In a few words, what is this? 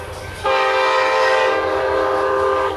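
train horn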